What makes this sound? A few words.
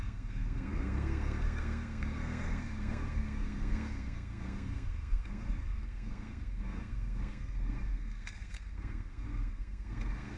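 ATV engine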